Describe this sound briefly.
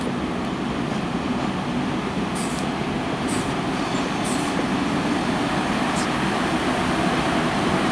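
ChS7 two-section DC electric locomotive pulling a passenger train out of the station.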